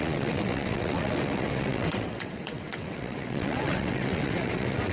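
Ocean surf washing against a rocky shore, a steady rush that dips for a second or so about two seconds in. Four quick sharp clicks sound during the dip, and one more near the end.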